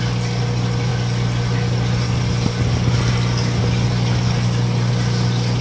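Aquarium filter and pump running: a steady low motor hum under a constant hiss of moving water.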